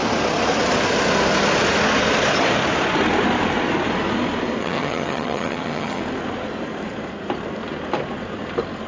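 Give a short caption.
ČKD T448p diesel shunting locomotive working slowly toward the listener, hauling loaded open freight wagons.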